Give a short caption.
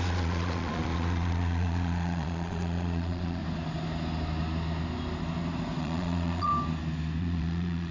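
Kubota combine harvester's engine running steadily under load, a continuous low hum that swells and eases slightly.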